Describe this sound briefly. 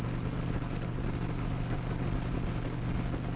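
Motorcycle engine running at a steady cruise on the open road, with a constant rush of wind noise over it.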